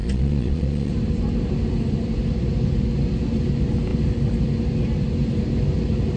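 Cabin noise of an Airbus A320neo taxiing: its Pratt & Whitney geared turbofans give a steady low rumble with an even hum, holding level without spooling up.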